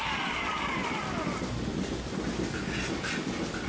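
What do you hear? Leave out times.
Rotary milking parlour running with a steady mechanical rumble.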